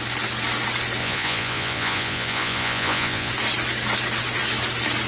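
Ribeye steak sizzling steadily in a hot cast iron pan, loud enough to sound like burning though it is not. A hand-turned pepper mill grinds over it with faint irregular ticks.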